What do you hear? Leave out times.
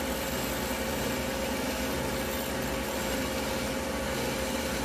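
Taurus 3 diamond-plated ring saw running steadily, its blade cutting into a thick fused dichroic glass pendant. A constant mid-pitched tone sits over an even hiss of the cut.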